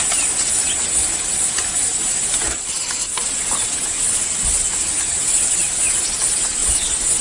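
Steady high-pitched insect chorus of the African bush, with faint short bird chirps over it and a few low rumbles from wind on the microphone.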